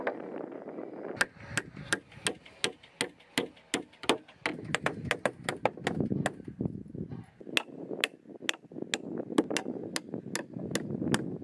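Hand hammer driving nails into timber framing and boards: a run of sharp blows, about three a second, with a short pause midway.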